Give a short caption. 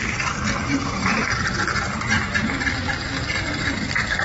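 Homemade pop-pop (otok-otok) boat made from drink cans, its little steam engine heated by a cooking-oil wick flame, running on the water with a faint, rapid rattling putter.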